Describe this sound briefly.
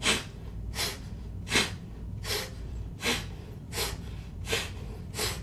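Kapalabhati breathing: short, forceful exhalations through one nostril while the other is held closed, each puff driven by pulling in the belly.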